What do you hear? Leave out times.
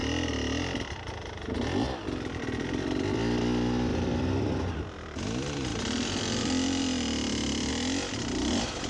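Beta enduro motorcycle engine revving up and down over and over under load on a steep, rocky climb, with short knocks and clatter mixed in.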